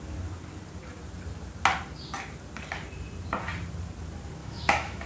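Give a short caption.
A spoon clinking against a plate a few times while eating.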